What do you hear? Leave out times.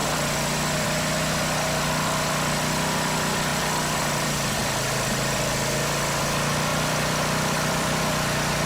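Small single-cylinder air-cooled engine running loudly and steadily on vapour drawn from a GEET bubbler and reactor fuel processor.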